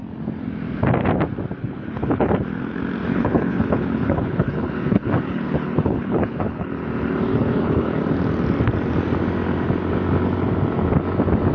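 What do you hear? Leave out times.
Wind rushing over the microphone of a moving motor scooter, with the scooter's engine drone underneath.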